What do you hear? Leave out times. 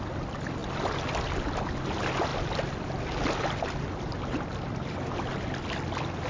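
Passing container ship: a low, steady engine hum under the rush of water and wind.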